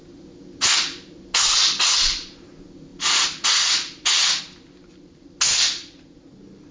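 Compressed air from a hand blow gun with a rubber-hose nozzle blasted in about six short hisses into the clutch apply passages of a 700R4 automatic transmission case during a case air check, testing that the clutches and bands apply.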